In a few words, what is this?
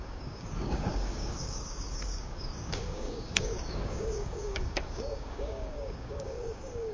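pigeon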